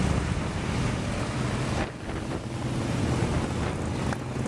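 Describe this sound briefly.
A continuous procession of cruiser and touring motorcycles riding past, their engines running together in a steady low sound that swells and dips as bikes go by, with wind noise on the microphone.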